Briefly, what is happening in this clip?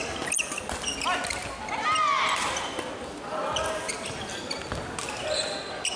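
Badminton play in a large sports hall: scattered sharp clicks of rackets striking shuttlecocks and shoes on the wooden court, over unintelligible chatter and players' calls.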